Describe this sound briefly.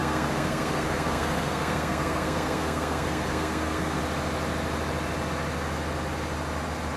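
Diesel locomotive engine running steadily.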